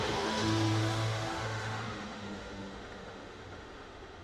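A motor vehicle passing close by: its engine note and tyre hiss peak about half a second in, then fade away over the next few seconds.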